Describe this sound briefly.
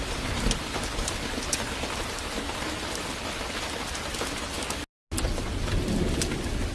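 Steady rain, with small crackles and low rumbles like distant thunder.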